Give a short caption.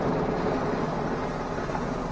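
Swiss Army Super Puma twin-turbine military helicopter flying past.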